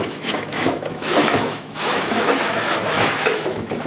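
Cardboard packaging scraping and rubbing as an inner cardboard tray is slid out of its box, in a few long rasping strokes.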